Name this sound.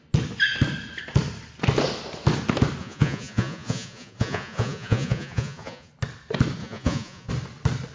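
basketball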